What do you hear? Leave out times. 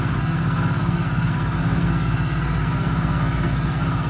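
A small engine running steadily at an even idle, a continuous droning hum.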